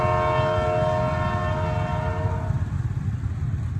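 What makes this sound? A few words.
train horn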